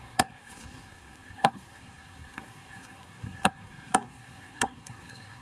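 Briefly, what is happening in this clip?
Meat cleaver chopping the claw tips off raw chicken feet on a thick wooden chopping block.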